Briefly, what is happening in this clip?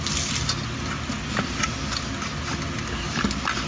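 Hands rubbing and scratching at the bare cylinder deck of a small Briggs & Stratton engine with its head removed, in short bursts.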